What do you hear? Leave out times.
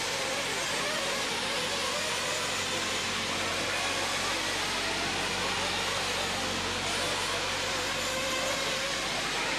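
A pack of 1/8-scale nitro RC truggies racing together, their small engines whining and rising and falling in pitch as they throttle up and down, merging into one steady din.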